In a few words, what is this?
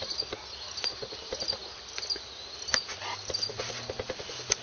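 insect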